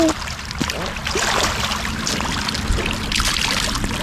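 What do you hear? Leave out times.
Hands scooping and splashing lake water, with trickling and dripping, as in washing for wudu at the water's edge.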